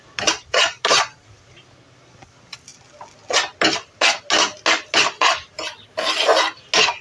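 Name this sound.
spatula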